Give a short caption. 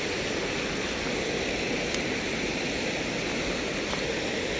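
Steady rushing noise of a boat moving along a river, water and air rushing past, with no distinct engine note.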